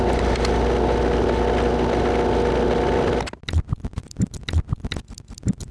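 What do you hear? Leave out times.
Benchtop drill press running with a steady motor hum while its bit bores a small hole in a wooden disc.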